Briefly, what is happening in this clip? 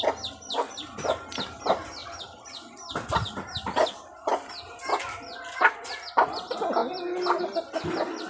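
Chickens clucking.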